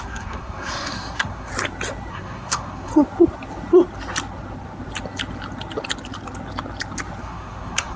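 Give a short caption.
A person biting and chewing the soft flesh of a ripe peeled mango close to the microphone: scattered mouth clicks and smacks.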